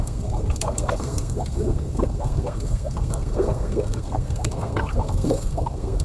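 Bubbling-cauldron sound: a busy, irregular stream of small rising bubble pops over a low steady rumble.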